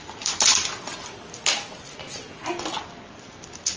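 Golden retrievers' claws clicking and tapping on a hard wood floor as they shift about: a handful of separate sharp clicks, the loudest cluster about half a second in.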